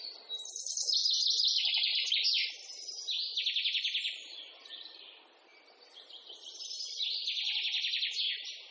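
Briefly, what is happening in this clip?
A songbird singing.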